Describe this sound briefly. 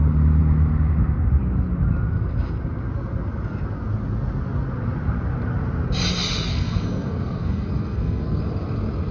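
City road traffic passing: car engines and tyre noise.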